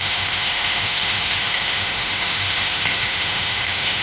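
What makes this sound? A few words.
frying food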